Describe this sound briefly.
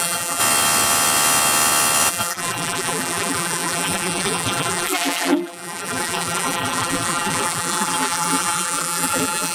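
Onboard electric air compressor running steadily, refilling the air tank of a HornBlasters train horn kit.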